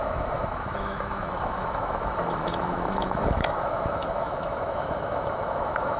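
Steady outdoor background hiss, with a sharp click about three and a half seconds in and a smaller one a couple of seconds later.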